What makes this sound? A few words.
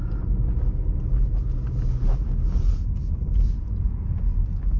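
car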